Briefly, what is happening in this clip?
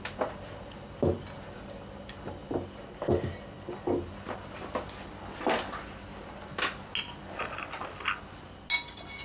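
A spoon clinking and tapping against a bowl while eating.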